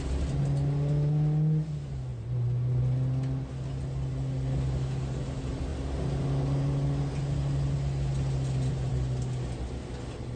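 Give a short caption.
Honda Civic Type R's four-cylinder engine heard from inside the cabin.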